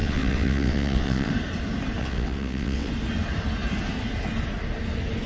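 Florida East Coast Railway intermodal freight train passing close by, its container well cars and trailer flatcars rolling over the rails with a loud, steady rumble.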